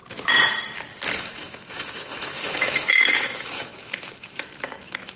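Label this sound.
plate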